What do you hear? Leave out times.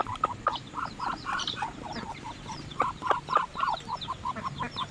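A mixed flock of ducks and chickens calling while they forage in grass: a steady stream of short clucks and quacks.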